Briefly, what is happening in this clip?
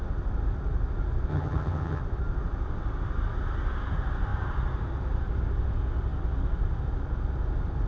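Steady low rumble of road and engine noise inside a moving car.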